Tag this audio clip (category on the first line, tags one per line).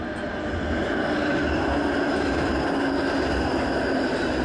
Sound effects > Vehicles
city
public-transport